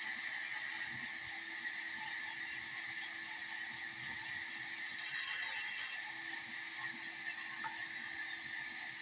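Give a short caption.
Large vertical band saw running, its blade ripping wooden planks fed along the table: a steady high hiss over a constant low hum.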